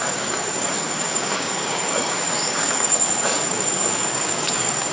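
Steady high-pitched insect drone over faint outdoor hiss, with a brief rising chirp about two and a half seconds in and a soft click near the end.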